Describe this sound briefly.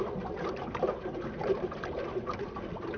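Small waves lapping and sloshing against a wooden boat pier, a continuous irregular patter of small splashes and plunks.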